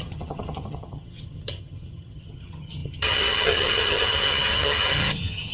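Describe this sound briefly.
Handling knocks and clicks as a door knob is turned and a door opened.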